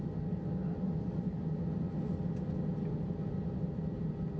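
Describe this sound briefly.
Cabin noise of an Airbus A320-214 taxiing, heard from a window seat over the wing.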